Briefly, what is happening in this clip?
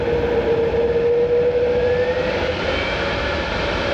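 Emirates Airbus A380-800's four jet engines spooling up to take-off thrust.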